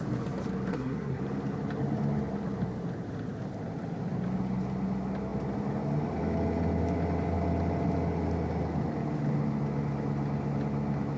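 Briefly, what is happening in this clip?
Car engine and tyre noise heard from inside the cabin while driving slowly on a snow-covered road; the engine's hum shifts in pitch several times, with a few faint clicks.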